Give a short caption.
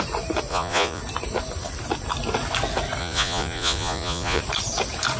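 Close-up eating sounds: wet chewing and lip smacking on rice noodles and pig ear, with irregular small clicks of a spoon and fork in the food.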